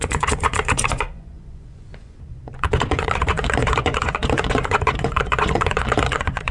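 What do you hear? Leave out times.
Fast, continuous touch-typing on a 60% keyboard with Gateron Optical Blue clicky switches: a dense clatter of key clicks.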